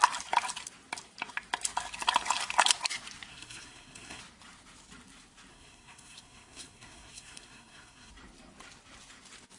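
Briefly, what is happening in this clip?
Something grated on a metal box grater.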